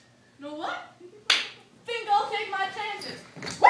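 Staged fight: a sharp slap-like smack of a stage-combat hit about one and a half seconds in, and another sharp hit near the end, with short grunts and cries from the performers around them.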